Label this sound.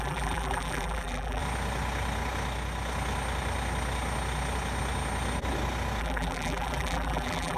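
truck engine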